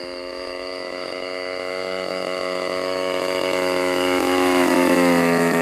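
RCGF 26cc single-cylinder two-stroke gas engine of an RC Pitts Special biplane running at steady throttle in flight. It grows louder as the plane approaches, and its pitch drops slightly as it passes near the end.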